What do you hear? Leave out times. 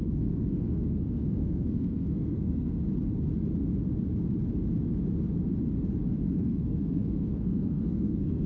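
Jet airliner in flight heard from inside the passenger cabin: a steady low rumble of engines and airflow that does not change.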